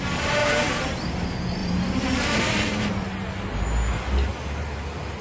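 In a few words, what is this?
traffic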